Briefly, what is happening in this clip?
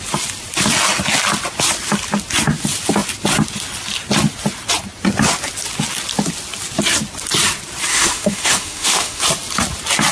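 Fluffy slime squeezed, poked and pulled apart by hand, giving many irregular small crackling pops and short tearing sounds.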